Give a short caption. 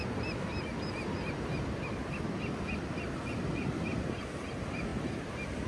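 Ocean surf washing onto a rocky sand beach.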